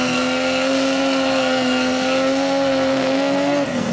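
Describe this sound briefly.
BMW E30 with a turbocharged S38B36 straight-six doing a burnout.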